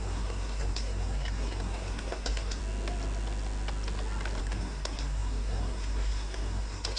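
Typing on a computer keyboard: a run of irregular keystroke clicks, over a steady low hum.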